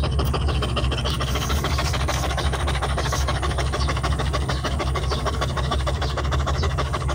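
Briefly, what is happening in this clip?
A dog panting rapidly and steadily, with a low steady hum underneath.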